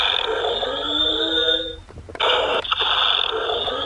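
A robot piggy bank toy's small built-in speaker playing a tinny, distorted recorded sound, in two stretches with a short break about two seconds in.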